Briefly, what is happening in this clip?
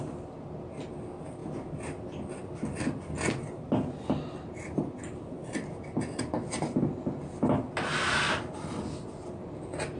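Fabric scissors cutting through heavy doubled denim in short, irregular snips, the blades clicking softly as they close.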